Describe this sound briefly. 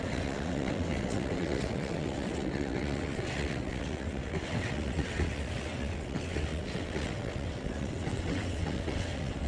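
Freight train of tank wagons, hauled by an electric locomotive, rolling past at close range: a steady loud rumble of steel wheels on rail with repeated clicking as the wheels cross rail joints.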